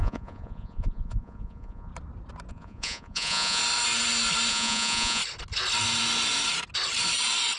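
A few light clicks and ticks, then a handheld cordless cutting tool cutting through metal from about three seconds in: a loud, steady, gritty whine with a motor hum underneath, stopping briefly twice before carrying on.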